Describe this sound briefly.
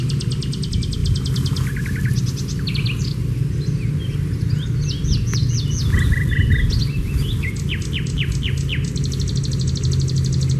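Songbirds calling throughout, many short rapid chirping trills and a few brief whistles, over a steady low rumble.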